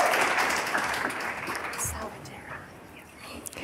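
Audience applause in a large hall, light and scattered, fading out about two and a half seconds in.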